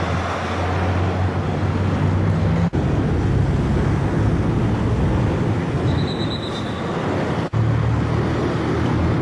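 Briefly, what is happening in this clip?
Road traffic: vehicles running past on a highway, with a nearby engine running steadily underneath.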